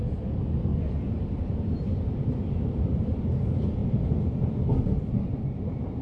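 Siemens C651 metro train running on elevated track, heard from inside the carriage: a steady low rumble of wheels and running gear. A faint whine fades out just after the start.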